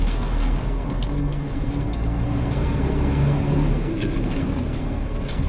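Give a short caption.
Heavy motorhome driving, a continuous low engine and road rumble with scattered knocks.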